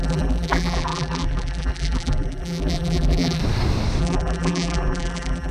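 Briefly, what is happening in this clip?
Wind buffeting the microphone of a camera carried downhill on skis, a loud steady rush with a heavy low rumble, with the swish and scrape of skis carving turns on packed snow.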